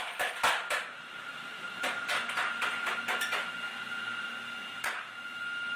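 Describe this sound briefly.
Toy tool striking a plastic toy workbench.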